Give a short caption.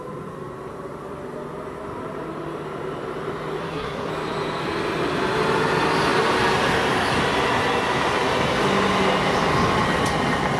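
DB Regio electric multiple unit pulling away from a station stop and passing close by.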